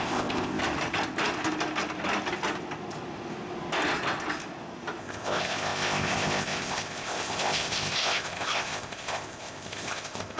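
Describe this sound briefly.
Hydraulic excavator demolishing a wood-frame house: a steady run of cracking, splintering and crunching timber and siding as the walls are crushed and debris falls, over the hum of the excavator's engine.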